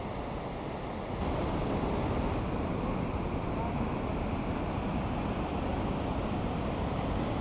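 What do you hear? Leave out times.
White water of a boulder-strewn mountain stream rushing over rocks and small cascades.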